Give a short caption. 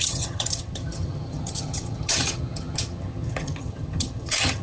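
Foil booster-pack wrapper crackling and clicking between fingers as its tightly glued seam is picked at.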